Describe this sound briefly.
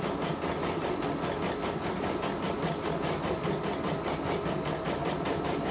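CNY portable computerized embroidery machine stitching a design, its needle running in a fast, even rhythm.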